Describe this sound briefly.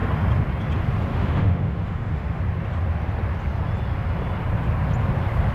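Steady low outdoor rumble of distant traffic; the siren is not sounding.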